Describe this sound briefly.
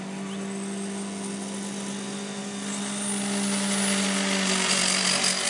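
Drag-racing car engine running at the starting line of a drag strip during a burnout, holding steady revs.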